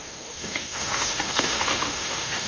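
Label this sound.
bamboo poles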